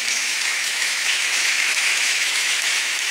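Congregation applauding, a faint, steady, even patter of many hands: an 'offering of palms', applause given to God in worship.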